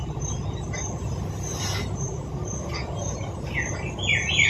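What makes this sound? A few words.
bird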